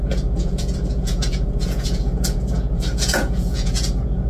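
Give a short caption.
Light handling noise of a phone camera on a kitchen counter.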